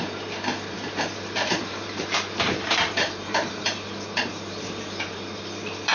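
Screwdriver working the brass terminal screw of a cooker connection unit: a run of small, irregular metal clicks and ticks as the live terminal is undone and the wire is pushed into place, with one louder scrape near the end.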